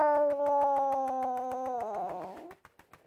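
A baby under a year old crying in one long wail while being settled to sleep, the cry of sleepy fussing; it tails off about two seconds in. Quick, even pats on the baby's back, about seven or eight a second, keep going.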